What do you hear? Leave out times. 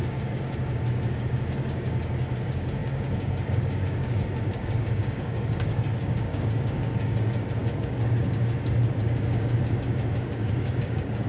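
Cab interior of a CIE A class diesel locomotive with a General Motors engine, running along the line: a steady low engine drone with running noise throughout.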